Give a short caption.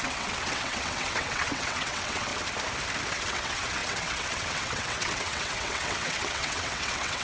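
Stone fountain, water spouting from carved mask mouths and splashing into its basin.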